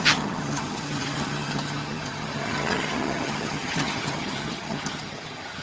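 A motor vehicle passing by, its noise swelling to its loudest around the middle and then fading, with a sharp click just after the start.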